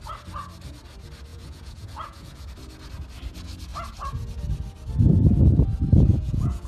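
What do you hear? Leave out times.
Hand sanding of a 1963 Mercury Monterey's steel body panels, sandpaper rubbed back and forth in quick even strokes to take the old paint down to bare metal.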